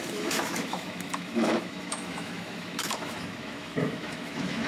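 Light clicks and short rustles of a lawnmower starter rope and its plastic handle being handled and fitted into the rope guide on the mower handle, with a steady low hum in the background.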